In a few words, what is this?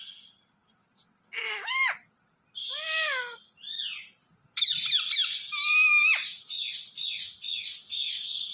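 parakeet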